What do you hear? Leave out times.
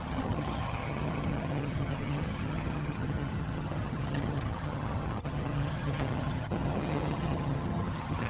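Inspired Fourplay trials bike ridden over paving: steady tyre rolling noise with low wind rumble on the microphone.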